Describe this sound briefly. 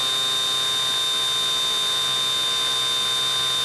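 Electric brushless motor and propeller of a Bixler 3 model plane running steadily in flight, a high whine picked up by the onboard FPV camera's microphone.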